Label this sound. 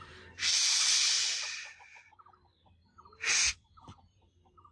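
walkie-talkie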